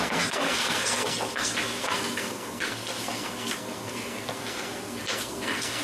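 Mackerel being mixed with lemon in a plastic mixing bowl: rubbing and sloshing with a scatter of knocks of the bowl and utensil, the loudest knock just after the start.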